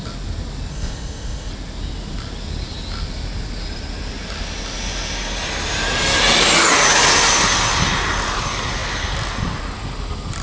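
ARRMA Notorious RC speed car running on a 5S LiPo pack and making a high-speed pass. Its electric motor whine builds for a few seconds, peaks about six and a half seconds in as it goes by, then drops in pitch and fades away.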